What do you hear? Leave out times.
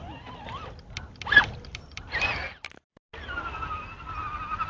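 Radio-controlled mud-bogger truck's motor whining, rising and falling with the throttle, along with sharp clicks and knocks as it churns through a muddy puddle.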